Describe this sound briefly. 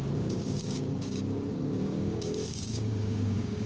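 Arc welding with a stick electrode on steel: the arc crackles and sizzles over a steady low hum.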